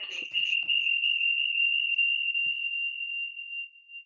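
A steady, high-pitched ringing tone on the video-call audio, like audio feedback. It sets in under the last words of speech, holds on one pitch, and fades near the end into short blips.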